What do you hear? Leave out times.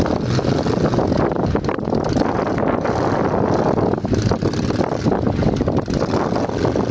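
Side-by-side UTV engine running steadily under load as the machine crawls up a steep, rocky gully, with a rough, crackly noise over it.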